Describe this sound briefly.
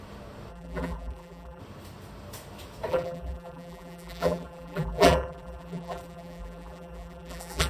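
Scattered knocks and clunks of kitchen handling, such as cupboard doors and items being set down.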